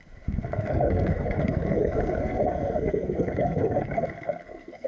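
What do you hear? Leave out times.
Water sloshing and splashing against a camera held at the waterline among scuba divers, with a few sharp knocks.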